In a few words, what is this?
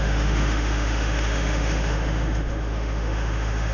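wood chipper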